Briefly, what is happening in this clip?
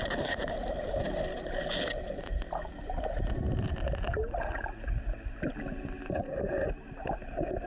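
Muffled underwater sound from a submerged camera: water moving and gurgling around the housing, with a steady drone and scattered soft knocks.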